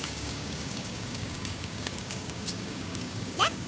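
Steady hiss of outdoor street noise, with a short rising cry near the end.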